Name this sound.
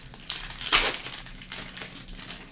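card pack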